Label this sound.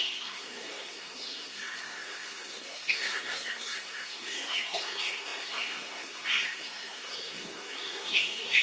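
animal calls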